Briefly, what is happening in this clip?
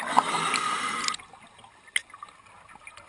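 Scuba diver breathing through a regulator underwater.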